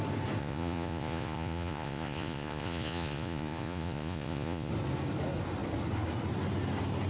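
Electric meat mincer running steadily, its motor humming as beef is fed through the hopper and ground.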